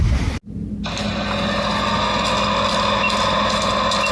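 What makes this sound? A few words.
mechanism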